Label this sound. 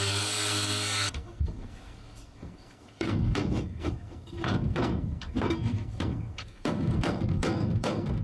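grinder, hammer, generator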